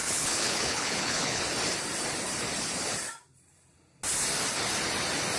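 Aluminium stovetop pressure cooker whistling: steam forcing up the weight valve in two loud rushing blasts, each about three seconds long, with a short pause between. Each whistle is a sign that the cooker is at full pressure and is counted to time the cooking.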